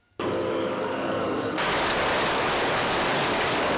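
Sustained, heavily distorted gunfire noise. It starts suddenly about half a second in and turns louder and harsher about two seconds in.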